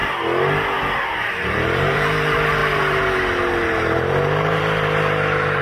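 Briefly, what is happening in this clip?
Mercedes-Benz CLS 63 AMG's naturally aspirated 6.2-litre V8 revving hard during a burnout.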